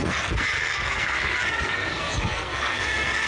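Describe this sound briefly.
A dense seabird breeding colony calling without a break: thousands of common guillemots, with kittiwakes among them, make a continuous overlapping din of growls and cries. Low bumps of wind on the microphone come and go.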